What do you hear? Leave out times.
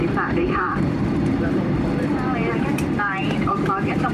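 Boeing 737-800 cabin noise while rolling out on the runway after landing: a steady low rumble from the engines and the rolling airframe.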